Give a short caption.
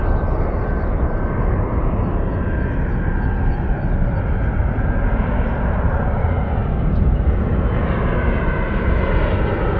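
Airbus A320-200 airliner flying low on approach with its landing gear down: a steady jet-engine rumble whose tone sweeps down and back up as the aircraft passes over.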